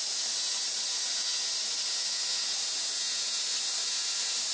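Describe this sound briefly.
AC TIG welding arc from a Rossi TC205 welder on aluminium.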